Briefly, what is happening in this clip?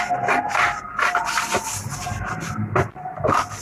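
Scissors cutting stiff chart paper: soft paper rustling and handling.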